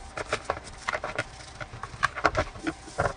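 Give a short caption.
A stiff brush scrubbing a black plastic part in a plastic basin of soapy water: irregular scraping strokes with clicks and knocks of plastic against the basin.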